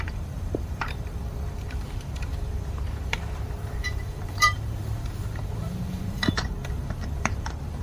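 Scattered light clicks and knocks of greenhouse frame poles and connectors being handled and pushed together, over a low steady rumble. The sharpest click comes about four and a half seconds in.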